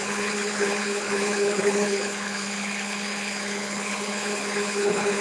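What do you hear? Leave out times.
Handheld stick blender running in a bucket of goat milk soap batter, a steady motor hum, mixing the batter.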